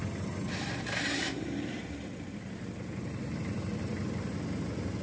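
Jeep Willys engines running with a low, steady rumble, with a brief hiss about a second in.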